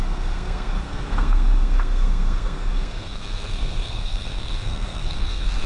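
Twin outboard motors running steadily under way, with wind rumbling on the microphone. A faint high whine joins about two and a half seconds in.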